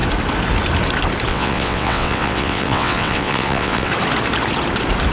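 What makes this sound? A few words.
wind noise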